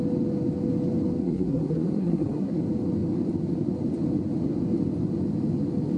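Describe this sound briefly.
Airbus A320 cabin noise in flight: a low, even rush of airflow and engine noise with a steady hum on top.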